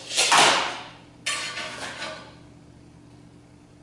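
A tape measure blade retracting into its case with a quick whirr, then a sharp knock a moment later as the tape is set down on the workbench.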